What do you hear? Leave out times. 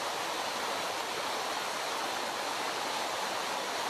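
Mountain stream rushing over rocks and boulders through shallow riffles, a steady, even wash of water.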